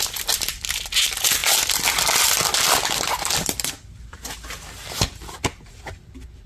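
Pokémon TCG booster pack's foil wrapper being torn open and crinkled for about four seconds, then quieter light clicks and taps as the cards are slid out and handled.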